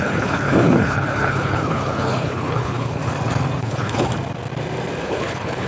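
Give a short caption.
Motorcycle engine running as the bike rides along.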